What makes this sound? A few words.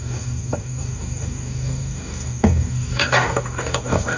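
spoon stirring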